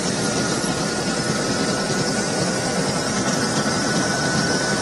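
Helicopter in flight heard from inside the cabin: a steady engine and rotor drone with a faint, steady high whine.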